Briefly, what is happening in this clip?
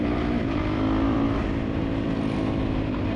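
Red supermoto-style dirt bike's engine running under way, its pitch rising and falling repeatedly with the throttle through the bends, with several short dips. A steady low rumble of wind on the microphone runs underneath.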